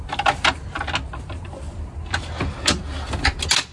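Scattered light clicks and wooden knocks of a fold-out wooden desk top being handled on its folding metal shelf brackets, with a few sharper clacks in the second half.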